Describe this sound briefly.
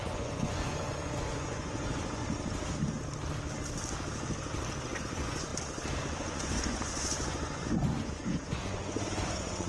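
Dirt bike engine running at low speed while the bike picks its way through thick brush, with a few sharp knocks along the way.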